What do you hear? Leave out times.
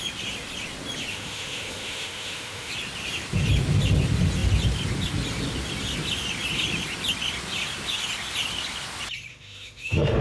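Storm ambience: birds chirping over a steady rain-like noise.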